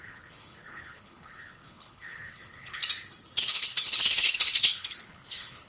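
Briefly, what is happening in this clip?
Budgerigars chirping and warbling.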